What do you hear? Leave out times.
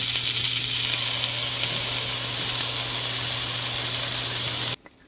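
Butter sizzling in a hot cast-iron skillet as pancake batter is poured in and starts to cook: a steady frying hiss.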